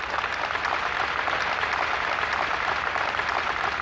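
Large audience applauding, a dense, steady clatter of many hands clapping.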